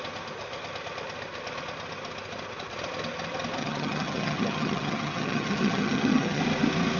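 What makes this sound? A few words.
outboard motor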